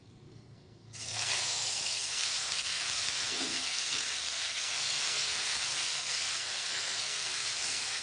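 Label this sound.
frying food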